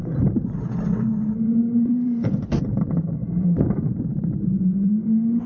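Front-loader garbage truck's diesel engine running at raised revs to drive the hydraulic lift arms while a steel compactor bin is held upside down over the hopper and shaken empty. A few sharp metal bangs sound as the bin knocks against the arms and the trash drops in.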